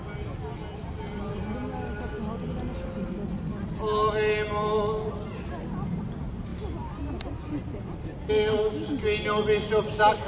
Fronleichnamsprozession der Rheinschiffe, Mülheimer Brücke, Köln, 22.Mai.2008, 11:30
Die Schiffe treiben stop & go stromabwärts, mit dem Heck voran, Bug gegen die Strömung. Gebete, Gesänge, Geschütze...
22 May, 11:30